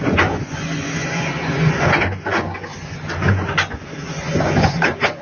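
Tracked excavator's diesel engine running steadily, with several sharp metallic clanks and scraping noises as it works the dirt.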